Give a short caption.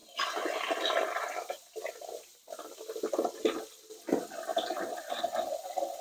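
Water running and gurgling in a drip coffee maker during a clear-water rinse after descaling.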